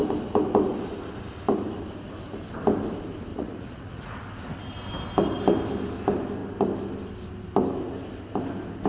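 Stylus writing by hand on an interactive smart-board screen: faint, irregular taps and short strokes as each letter is put down.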